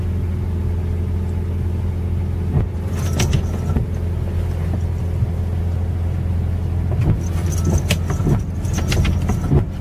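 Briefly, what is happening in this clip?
Steady low hum of a car running, heard from inside the cabin.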